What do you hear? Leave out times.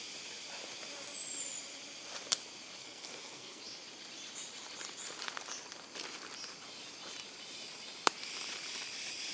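Forest ambience: a steady high insect drone.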